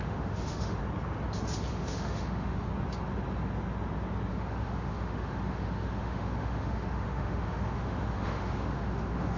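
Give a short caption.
Steady low engine rumble.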